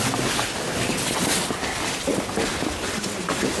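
Footsteps of several people walking over a sandy cave floor, irregular soft scuffs and steps with clothing rustling.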